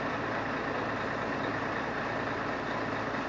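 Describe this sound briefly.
Scania CN113CLL city bus's 11-litre diesel engine heard from inside the cabin, idling steadily while the bus stands.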